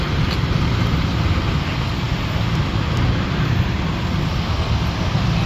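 Toyota Supra (A90) with an aftermarket downpipe and E50 tune idling, a steady low rumble that holds even throughout.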